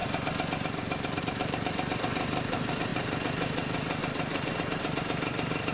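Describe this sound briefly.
Single-cylinder air-cooled engine from a 1942 aircraft auxiliary power unit, mounted in a custom bicycle, idling steadily with a rapid, even firing beat. Its spark plug has been opened up to get a better spark.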